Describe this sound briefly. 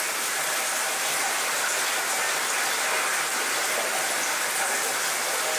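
Steady rain falling on a cruise ship's mostly metal balcony, the drops rattling on the metal railing and fittings, with an occasional single louder drop.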